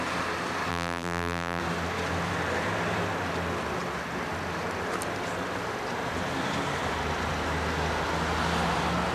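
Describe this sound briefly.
Steady town-centre traffic noise.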